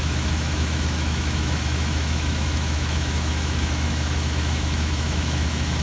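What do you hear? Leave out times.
Rotax 912 flat-four engine and propeller of a Skyranger Swift 2 ultralight, heard from inside the cockpit in flight. It drones loud and steady at about 3,800 rpm, with no change in pitch.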